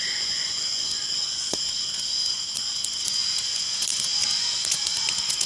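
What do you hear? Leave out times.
Steady chorus of insects, a continuous high-pitched drone in several bands.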